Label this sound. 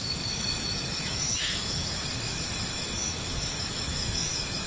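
insects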